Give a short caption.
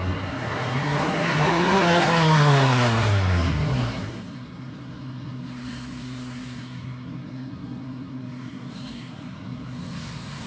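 Subaru Sambar kei truck's 660 cc four-cylinder engine.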